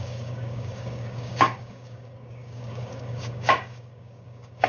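Large kitchen knife slicing through a peeled taro corm and striking a wooden cutting board: three sharp chops, the last about a second after the second.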